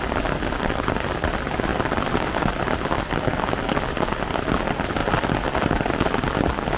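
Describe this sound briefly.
Heavy rain falling through a forest: a dense, steady patter of countless drops.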